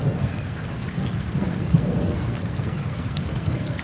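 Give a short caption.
Steady rain with a low, rolling rumble of thunder, scattered drop ticks over an even hiss.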